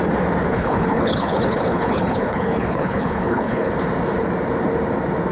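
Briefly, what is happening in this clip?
Electric train moving away, its running noise slowly fading, with birds chirping a few short trills over it.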